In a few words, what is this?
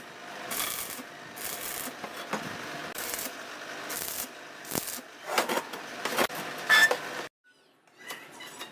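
arc welder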